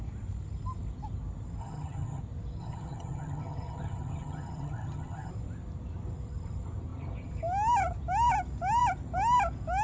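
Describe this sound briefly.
A baby monkey crying.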